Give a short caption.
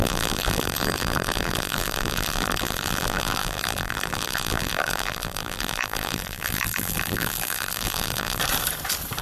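Bicycle riding over a rough sandy dirt track: tyres crunching on sand and ruts, with frequent rattles and knocks from the bike as it jolts over bumps.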